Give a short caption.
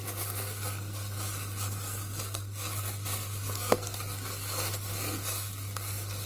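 Thin plastic bag crinkling and rustling as it is handled around a foot and a cotton sock is pulled on over it. A steady low hum runs underneath.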